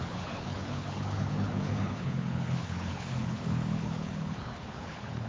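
A motor vehicle engine hums low and steady, swelling about a second in and easing off near the end, over an even hiss of surf and background noise.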